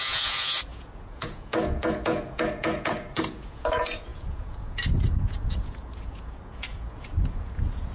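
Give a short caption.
Angle grinder running under load, grinding down the edges of a hole freshly bored in a metal plate: a steady whine that dips and changes as the disc bites.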